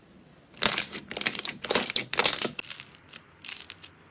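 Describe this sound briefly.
Slime being squished and poked by hand.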